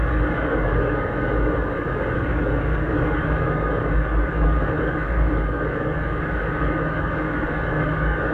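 1996 Arctic Cat Bearcat snowmobile's two-stroke engine running steadily at cruising speed, with a steady low rumble underneath.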